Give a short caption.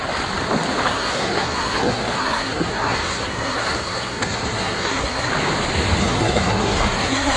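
Sea waves washing on a rocky shore, a steady rushing noise, with wind buffeting the microphone.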